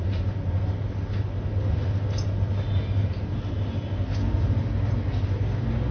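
A steady low hum, with faint irregular taps and scrapes of hands pressing crumbly semolina laddu mixture into balls against a steel kadai.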